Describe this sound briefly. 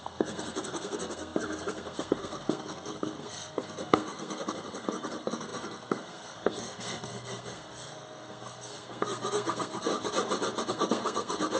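Pencil scratching on paper in quick back-and-forth hatching and shading strokes.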